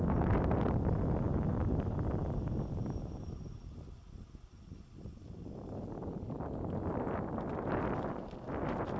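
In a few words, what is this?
wind noise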